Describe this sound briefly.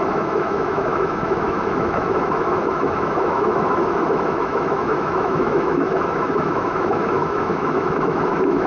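Steady muffled rush of water picked up by a submerged camera, with a faint steady tone and a few small clicks.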